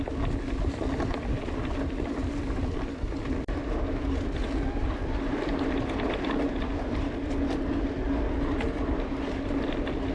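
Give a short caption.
Mountain bike riding along a trail: tyres rolling over the dirt, and wind rumbling on the camera's microphone, with a steady hum and scattered clicks and rattles from the bike.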